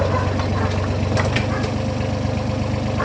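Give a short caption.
Mini excavator engine running steadily while the machine crawls on its tracks, with frequent clanks and rattles from the tracks and undercarriage. It is compacting backfilled soil over a buried pipe by driving over it.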